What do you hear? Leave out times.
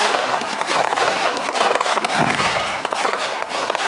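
Fireworks crackling and popping densely, with many rapid, overlapping sharp reports.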